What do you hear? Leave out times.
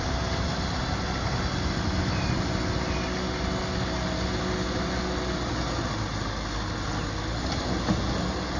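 Kubota M6040SU tractor's four-cylinder diesel engine running steadily as it pulls a cultivator through paddy mud, its note shifting a few times.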